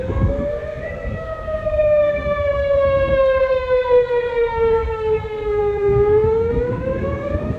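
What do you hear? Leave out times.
Outdoor tornado warning siren sounding its wail, the signal that a tornado warning is in effect.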